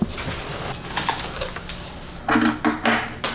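Handling noise from setting up a portable PA speaker: scattered clicks and knocks of hands, cables and plugs against the unit, with a cluster of them about two and a half seconds in.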